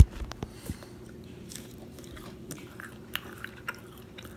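Someone biting into and chewing a crunchy fried chicken chip close to the microphone: a sharp, loud crunch just after the start, then soft, irregular crunching clicks.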